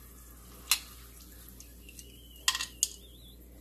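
A metal kitchen utensil knocks against an enamelled pot and a small bowl while aromatics are lifted out of hot frying oil: a handful of sharp clicks, one about a second in and a cluster near the end, over a faint steady hiss.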